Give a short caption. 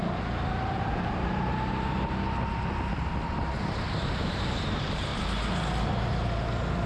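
Go-kart running at speed, heard from the driver's seat: a steady rumble and tyre-on-floor noise with a motor whine that drops in pitch in the corners and climbs again on the straights. Brief high squeals come through in a few of the corners.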